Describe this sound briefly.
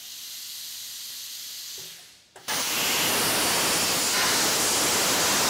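ESAB PowerCut 900 plasma cutter torch on a Crossbow CNC table cutting plate steel.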